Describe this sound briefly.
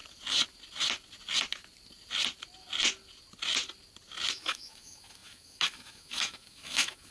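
Kitchen knife slicing through raw peeled taro and striking a cutting board.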